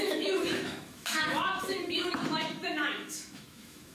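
Voices on stage, speaking or vocalising, with a single sharp clap about a second in.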